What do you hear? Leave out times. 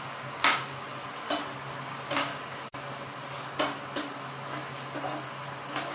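Chopped onions and garlic sizzling in hot oil in a non-stick frying pan, stirred with a metal spoon that scrapes and clicks against the pan.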